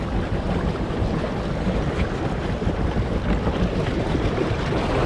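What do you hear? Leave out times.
Water rushing and churning along the hulls of two pedal-drive kayaks racing side by side under hard pedalling, with wind buffeting the microphone. The noise builds slowly.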